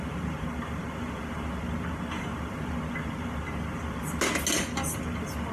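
Metal cookware and utensils clinking a few times about four seconds in, over the steady low hum of a kitchen extractor hood.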